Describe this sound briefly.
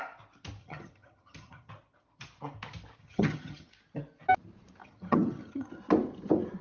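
A dog barking at its own reflection in a mirror.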